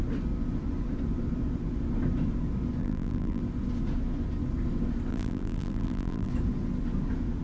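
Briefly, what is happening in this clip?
Taiwan Railway DRC1000-series diesel railcar running at about 34 km/h: a steady low rumble of engine and wheels on the rails, with a few sharp clicks from the track.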